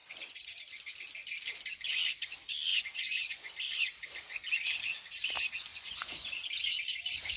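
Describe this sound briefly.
Birds chirping continuously in a dense, high-pitched chorus.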